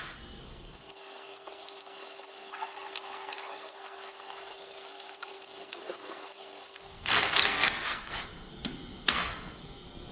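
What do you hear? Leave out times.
Cordless drill with a socket extension spinning out the oil pan bolts on a Ford Model A four-cylinder engine.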